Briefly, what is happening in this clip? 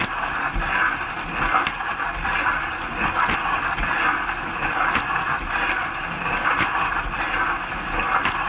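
Dishwasher mid wash cycle heard from inside the tub: water jets from the spray arms spattering steadily over the dishes and racks.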